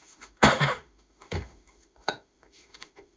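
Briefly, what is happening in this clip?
Close-up chewing of boiled okra and molokheiya eaten with chopsticks: soft wet chewing and mouth sounds with many small clicks.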